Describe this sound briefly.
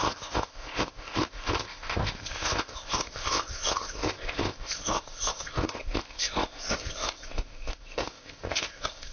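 Pink basil-seed ice cubes crackling and cracking in rapid, irregular snaps as a slab of joined cubes is broken apart by hand and the ice is crunched.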